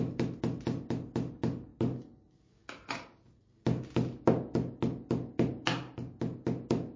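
A plastic storage container filled with small seeds is knocked over and over, about four knocks a second, in two runs with a couple of single knocks between them, as the grains are settled during filling.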